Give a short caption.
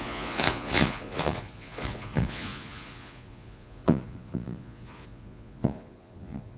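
Cardboard shipping box being handled and opened.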